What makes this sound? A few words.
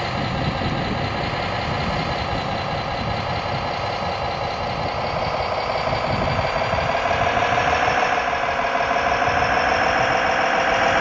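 RC truck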